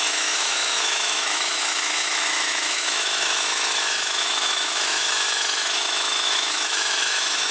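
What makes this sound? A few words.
reciprocating saw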